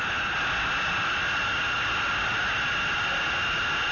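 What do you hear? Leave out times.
Toy RC spy helicopter's motors and spinning rotors, running with a loud, steady high whine. It is heard right at the craft through its own onboard camera.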